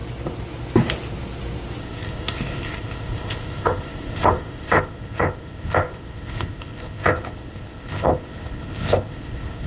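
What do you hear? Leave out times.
Kitchen knife chopping cabbage on a wooden cutting board.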